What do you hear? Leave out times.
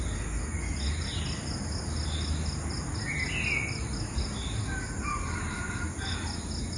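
Dawn chorus: a steady, high-pitched insect chorus pulsing rapidly.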